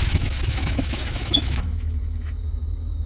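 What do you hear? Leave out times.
Handling and rubbing noise from work in a cramped closet: scattered clicks and knocks.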